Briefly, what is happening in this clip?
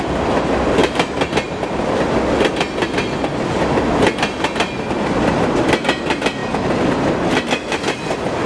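Freight train of empty ethanol tank cars rolling past, its steel wheels clacking over rail joints in repeated clusters of clicks over a steady rumble.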